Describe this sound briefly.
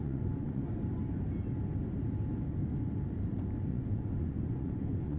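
Steady cabin roar inside a Boeing 787-8 twin-jet climbing out after takeoff: engine and rushing-air noise, heaviest in the low range, with a faint steady hum above it.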